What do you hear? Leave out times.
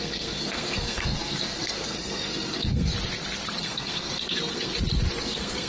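Battered potato strips deep-frying in hot oil in a metal wok: a steady sizzle full of fine crackling, stirred with a metal ladle.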